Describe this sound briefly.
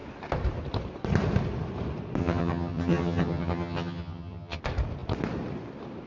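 Aerial firework shells bursting in quick succession during a display.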